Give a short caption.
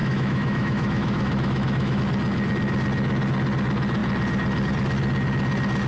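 PzH 2000 self-propelled howitzer's diesel engine idling steadily, with a thin high whine over the hum.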